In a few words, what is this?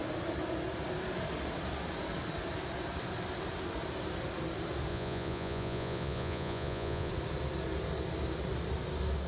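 fume extractor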